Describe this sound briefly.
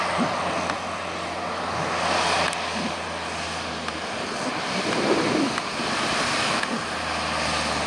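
New Holland T7030 tractor's six-cylinder diesel engine running steadily while it pulls a Pottinger loader wagon.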